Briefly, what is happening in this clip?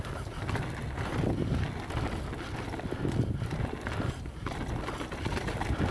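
Mountain bike coasting fast down a dirt trail: tyre noise on loose dirt and leaves, with many small rattles and knocks over bumps, and wind rumbling on the microphone.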